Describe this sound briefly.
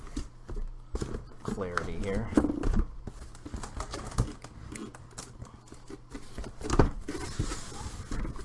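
Cardboard trading-card boxes being worked out of a tightly packed cardboard case: scattered knocks and scraping as the boxes rub and bump against the case, over a steady low hum. A muttering voice or squeak is heard in places.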